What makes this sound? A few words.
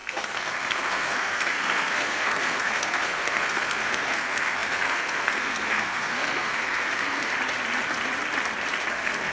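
audience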